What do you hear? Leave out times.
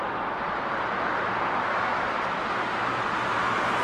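Jet airliner engines.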